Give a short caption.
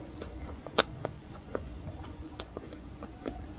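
Slate pencil being chewed: a series of sharp, dry crunches.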